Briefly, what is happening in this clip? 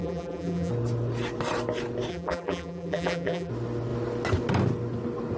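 Clinks and knocks of utensils against a large stainless steel mixing bowl as a container is tipped into it and a spatula starts stirring flour.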